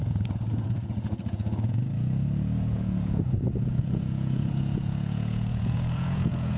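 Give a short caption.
ATV engine running steadily close by.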